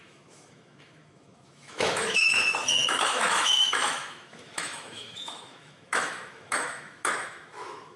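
Table tennis rally: the ball pinging sharply off the rackets and the table. The hits start about one and a half seconds in, come thick and fast for a couple of seconds, then fall into single strikes about every half second.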